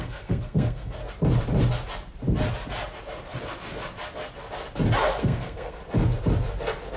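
Quick, uneven scrubbing strokes of a hand-held mark-making tool against a stretched canvas, about two scrapes a second, with the firmest strokes near the middle and late in the run.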